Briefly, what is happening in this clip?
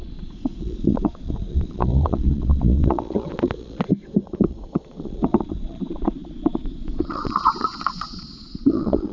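Muffled underwater sound through a snorkeler's camera: low water rumble and gurgling that swells and fades, with frequent sharp clicks and crackles throughout.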